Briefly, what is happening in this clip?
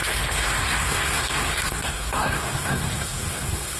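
Potato sticks frying in hot oil in a cast-iron skillet, a steady sizzle with occasional clinks and scrapes of a metal skimmer stirring them.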